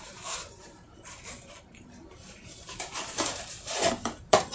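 Cardboard food box being handled, rubbing and scraping in irregular rustles that get busier in the last two seconds, with a sharp tap near the end.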